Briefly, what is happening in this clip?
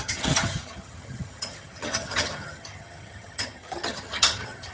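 Automated production machine running through its cycle.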